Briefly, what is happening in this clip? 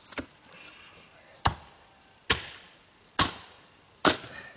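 Axe blows striking log rounds of knotty, stringy wood being split by hand.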